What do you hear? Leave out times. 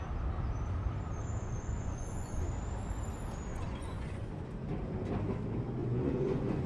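Electric street trams passing at close range: a steady rumble of steel wheels on the rails and running gear.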